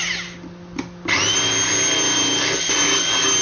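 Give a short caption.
Ryobi 3-inch belt sander running with a steady high whine while sanding a wooden handle to rough shape.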